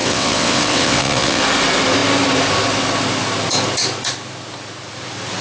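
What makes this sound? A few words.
simmering pot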